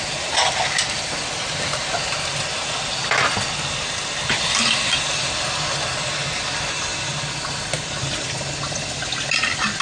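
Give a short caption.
Ceramic plates and bowls clinking as they are set down on a stone tabletop, several sharp clinks over a steady hiss.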